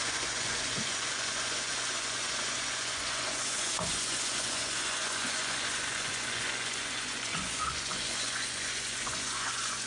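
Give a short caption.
Raw pork chops frying in melted butter in a hot pan.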